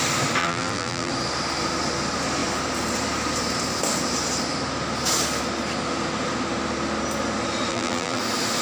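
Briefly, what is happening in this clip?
Large Cummins standby diesel generator set, rated about 2 MW, running steadily.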